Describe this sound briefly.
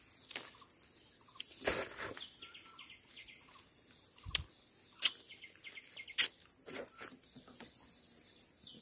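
Forest insects droning steadily and high.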